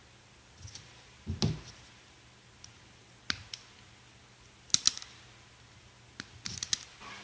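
Side cutters snipping off the excess component leads on the underside of a small soldered perfboard: a handful of sharp clicks, some in quick pairs, over otherwise quiet room tone.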